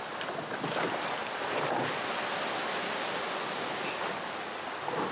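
Gusty wind rushing through riverside reeds, a steady rushing with a few short louder gusts, the loudest about two seconds in.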